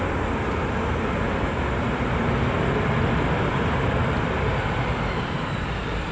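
QantasLink Boeing 717-200 on its landing rollout, the noise of its two rear-mounted turbofans swelling about two and a half seconds in and then easing, with a faint falling whine near the end.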